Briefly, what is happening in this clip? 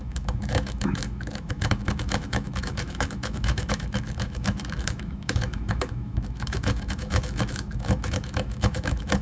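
Rake pick scraping and clicking against the spring-loaded pin tumblers of a Kwikset-style knockoff pin-tumbler lock as it is worked in and out under tension.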